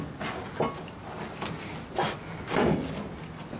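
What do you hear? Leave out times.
Bread dough being kneaded by hand on a wooden board: irregular soft thumps and slaps of the dough and hands against the wood.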